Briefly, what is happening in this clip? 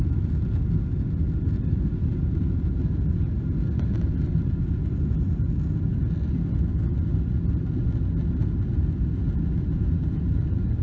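Boeing 777-200ER's Rolls-Royce Trent 800 engines spooling up to takeoff thrust, heard inside the cabin.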